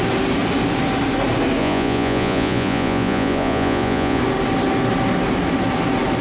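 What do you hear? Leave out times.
Hyundai Wia L300MSC CNC turning center running, a steady mechanical hum with several held tones.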